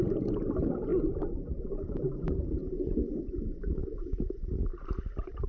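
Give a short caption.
Muffled underwater sound of a person diving and swimming: gurgling and bubbling over a low rumble, with scattered clicks and knocks.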